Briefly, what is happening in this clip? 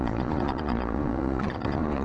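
Mini excavator's diesel engine running steadily under hydraulic load, with scattered clicks and knocks from the working arm throughout.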